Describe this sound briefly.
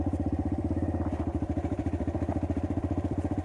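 Motorcycle engine running at a steady speed while riding, a fast, even pulsing beat.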